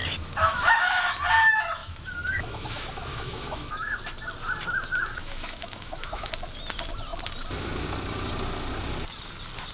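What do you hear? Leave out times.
Rice straw burning around metal tins, crackling and rustling, while chickens cluck.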